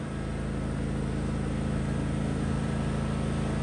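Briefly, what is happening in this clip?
John Deere X320 lawn tractor running with its mower deck cutting and bagger fitted, a steady engine and blade hum that grows louder as it comes close.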